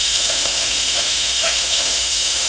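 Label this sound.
frying food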